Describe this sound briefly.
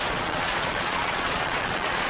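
Rain falling steadily: a dense, even hiss of many drops splashing, with individual drop ticks scattered through it.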